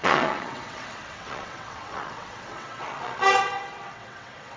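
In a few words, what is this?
vehicle horn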